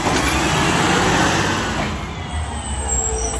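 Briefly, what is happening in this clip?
Mack LR side-loader garbage truck running at the curb while its Labrie Automizer hydraulic arm grabs, lifts and dumps a cart, with a steady hydraulic hum and several metallic clanks.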